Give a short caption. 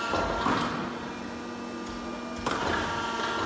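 Pipe-bending machine working a steel tube: a steady machine hum with a whine that cuts in and out in stages as the bend runs, broken by repeated sharp metallic clanks and knocks from the tube and the machine's clamps.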